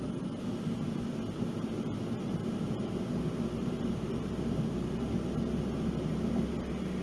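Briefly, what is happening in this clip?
Car cabin noise while driving.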